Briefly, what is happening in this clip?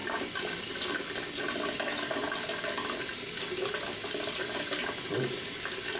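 Bathroom sink tap running steadily, the water rinsing toothpaste off a silver chain.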